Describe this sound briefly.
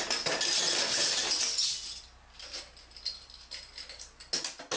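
Metal bottle caps clattering and clinking as they are fed in batches down a copper pipe into a glass-fronted shadow box, landing on the growing pile of caps at the bottom. The rattle runs almost without a break, with a few short lulls between batches.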